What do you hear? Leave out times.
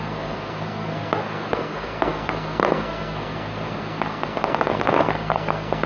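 Aerial fireworks shells bursting: scattered sharp bangs throughout.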